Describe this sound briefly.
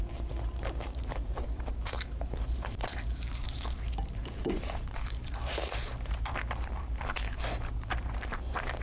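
Close-miked eating of curry-coated fried chicken leg pieces by hand: chewing and biting with many short clicks and crunches, over a steady low hum.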